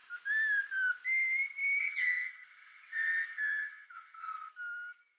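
Clear whistled notes, about a dozen in two phrases with a short pause between them, each note held briefly and gliding a little in pitch.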